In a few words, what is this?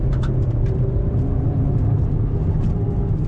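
car engine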